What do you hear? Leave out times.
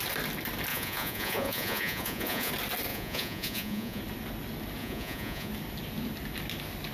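A kitchen knife chops through the base of a shimeji mushroom cluster on a wooden cutting board.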